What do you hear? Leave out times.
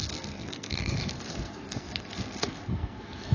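Clear plastic shrink-wrap being torn and peeled off a DVD case by hand, crinkling and crackling irregularly with scattered sharp clicks.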